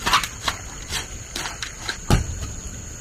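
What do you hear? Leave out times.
Repeated strikes of hand-tool work, sharp knocks and a few heavier thuds.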